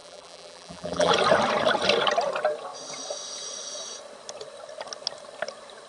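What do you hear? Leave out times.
Scuba diver breathing through a regulator underwater.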